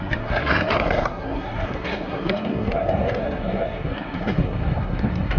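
Bicycle rolling over city pavement: steady tyre and road rumble with frequent rattling clicks, a louder burst of noise about half a second in, and a steady tone from about two and a half seconds in.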